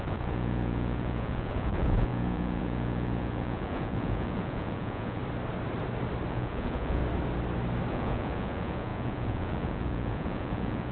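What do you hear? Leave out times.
Loud steady hiss of static on the audio channel of an analog FPV video link, with a low electrical hum under it that shifts in pitch.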